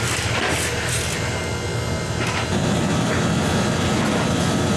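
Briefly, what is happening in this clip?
Knife scraping the skin of a bluefin tuna loin: a run of quick scrapes, followed later by a few single sharp ticks of the blade as the loin is sliced. A steady low hum runs underneath.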